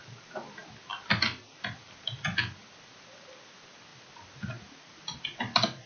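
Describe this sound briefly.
Computer keyboard being typed on: short runs of irregular key clicks with pauses between them.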